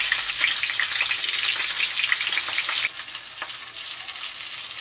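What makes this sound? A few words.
frying food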